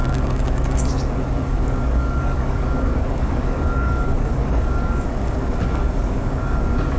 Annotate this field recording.
Wind whipping past the microphone, bird sounds, the humming of a machine powering Hiett. Occasional chatter from the recorder around 1;08. At 1:18, you hear a different bird call than the beginning. At the end of the recording, around 1:38, you can hear the beep of a car backing up.